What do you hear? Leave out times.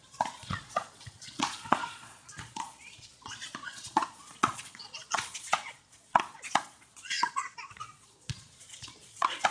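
Small rubber handball being struck and bouncing: a run of sharp, irregular smacks as it is hit by hand, strikes the wall and bounces on the court.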